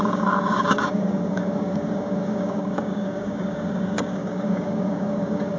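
Steady low electrical hum with a few short, sharp clicks of plastic gamepad buttons being pressed, about one, three and four seconds in.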